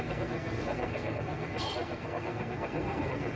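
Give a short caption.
HO-scale model train rolling past, its freight cars' wheels making a steady rhythmic rattle on the track.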